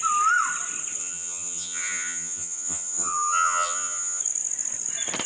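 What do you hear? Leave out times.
Steady high-pitched drone of insects.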